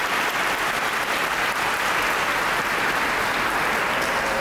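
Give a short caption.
Audience applauding, loud and steady.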